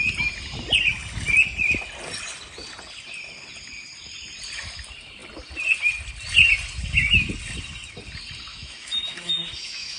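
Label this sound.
bird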